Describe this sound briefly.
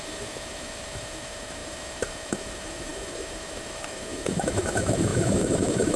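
Scuba diver's exhaled bubbles from the regulator, heard underwater.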